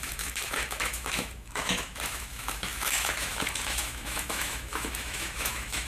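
Black plastic packaging crinkling and crackling in an irregular run as it is cut open with scissors and pulled apart by hand.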